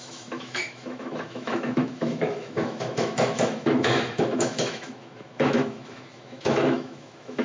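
Light, irregular knocks, taps and scuffs of a solid wooden panel door being handled and stood up into its frame, with a few sharper knocks in the second half.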